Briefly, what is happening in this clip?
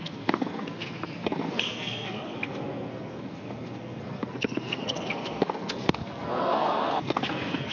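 Tennis rally on a hard court: racquet strings striking the ball again and again at uneven intervals, with short squeaks of shoes on the court between shots and a low crowd murmur.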